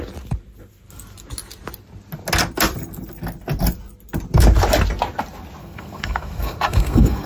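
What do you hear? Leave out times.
Irregular metallic jingling and clinking from a dog lead being handled, with knocks and thumps as a front door is opened.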